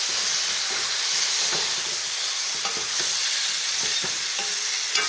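Floured lamb pieces sizzling in an enamelled cast-iron cocotte while a wooden spoon stirs and scrapes them to brown the flour. There is a sharper knock of the spoon against the pot about five seconds in.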